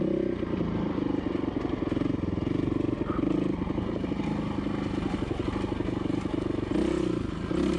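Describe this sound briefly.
Dirt bike engine running as the bike is ridden along a rough single-track trail, its pitch rising and falling with the throttle. There are a few short knocks from the bike over the ground.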